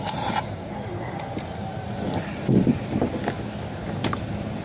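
A TV circuit board being handled and turned over on a concrete floor: a short brushing noise at the start, then a few knocks and clatters about three seconds in as it is laid down, over a steady low rumble.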